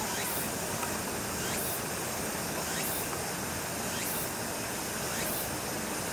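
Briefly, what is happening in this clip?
Steady hiss of heavy rain.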